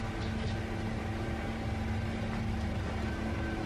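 Steady low background hum with a faint held tone over it, unchanging throughout.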